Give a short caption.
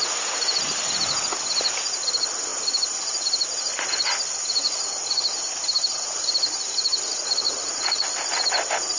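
Insect chorus over the marsh.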